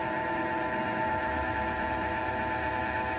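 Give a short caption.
CNC turning lathe running while it cuts a metal bar: a steady whine from the spindle and drives throughout.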